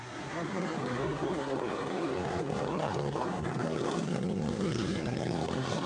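Two pre-1960s hot rods racing side by side in a drag run, their engines revving hard and loud as they accelerate past. The engine note climbs from about half a second in, dips about three and a half seconds in, then rises again.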